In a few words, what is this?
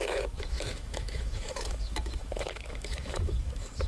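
spoon stirring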